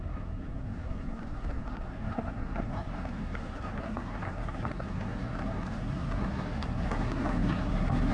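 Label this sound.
toy car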